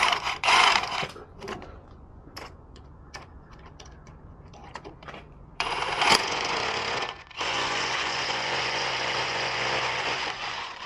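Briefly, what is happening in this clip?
Milwaukee M18 Fuel cordless drill running in bursts as a conduit clip is fixed to a rendered masonry wall.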